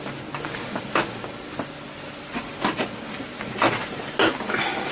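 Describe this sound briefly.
Fabric rustling and brushing in a few short strokes as a gathered cloth panel is handled and held up for fitting.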